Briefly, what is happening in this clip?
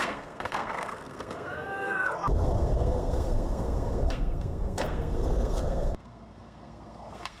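Skateboards rolling on pavement, with repeated sharp clacks of boards being popped and landed.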